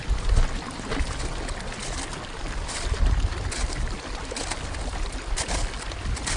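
Low rumbling with scattered sharp cracks and pops: ice on the Greenland ice sheet fracturing as a meltwater lake drains through it.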